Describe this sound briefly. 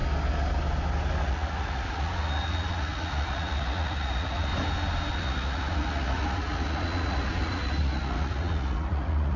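Engines of a Belarus MTZ tractor and a stuck GAZ truck idling, a steady deep hum with no revving.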